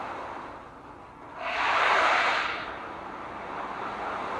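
Ocean drum: beads rolling across the inside of the octagonal frame drum as it is tilted, making a soft wash like surf. It swells to its loudest about two seconds in, then eases back to a gentler wash.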